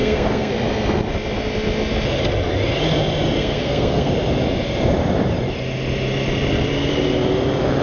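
Kawasaki ZXR400's carbureted inline-four engine running as the motorcycle rides along, under heavy wind rush on the rider's microphone. The engine note rises briefly about two and a half seconds in, then drops to a lower, steady pitch about five and a half seconds in.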